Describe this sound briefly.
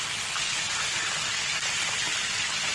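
Hot oil sizzling loudly as a whole chicken fries in a pan.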